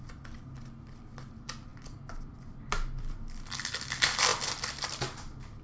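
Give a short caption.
Rustling and crinkling of a foil trading-card pack and the cards being slid and flicked through by hand.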